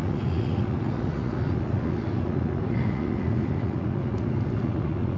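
Steady low road rumble of a car cruising at motorway speed, heard from inside the cabin: tyre and engine noise with no changes in pace.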